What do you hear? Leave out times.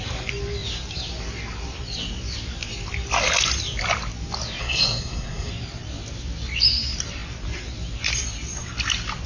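Short splashes of shallow muddy water as hands grab at a carp.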